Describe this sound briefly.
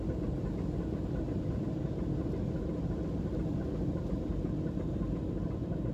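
Boat engine running steadily, heard from on board.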